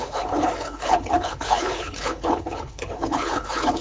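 Metal spoon scraping against a large cooking pot while stirring kheer, a continuous run of short, irregular scraping strokes.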